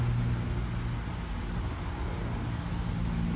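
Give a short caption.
Steady low mechanical hum over a faint hiss.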